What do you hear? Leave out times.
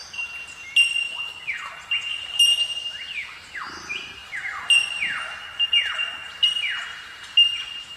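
A colony of Bell Miners (bellbirds) keeping up their incessant ringing 'tink' calls, many short bell-like notes overlapping into a windchime-like chorus over a steady high ring.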